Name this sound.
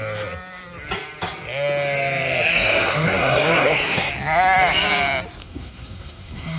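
sheep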